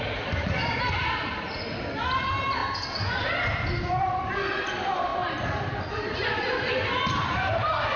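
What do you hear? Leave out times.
Volleyball rally in a gymnasium: repeated thuds of the ball being passed, set and hit, with players' calls and spectators' voices echoing in the hall.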